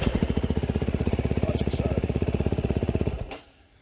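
2011 KTM 350 SX-F dirt bike's single-cylinder four-stroke engine with a full Yoshimura exhaust, fired up on its electric starter and running at a fast, even idle beat, then cut off sharply about three and a half seconds in.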